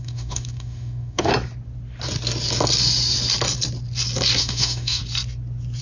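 Crinkling and rustling of packaging being handled, in several short bursts with the longest about two and a half to three and a half seconds in, with a few small clicks among them.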